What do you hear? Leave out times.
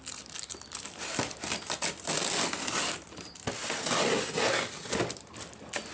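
A cardboard parcel wrapped in plastic being handled and torn open.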